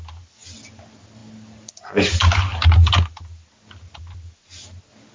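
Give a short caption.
Computer keyboard typing.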